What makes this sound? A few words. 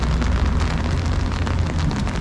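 rain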